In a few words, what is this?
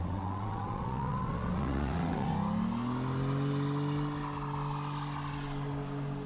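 car engine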